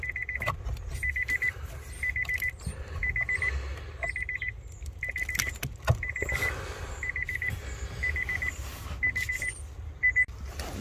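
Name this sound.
car door chime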